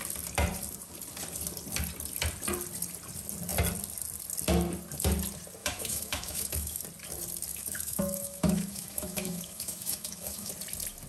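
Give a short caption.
Kitchen tap running into the sink while a framed glass panel is washed under it, with scattered sharp knocks and clunks as it is handled against the sink.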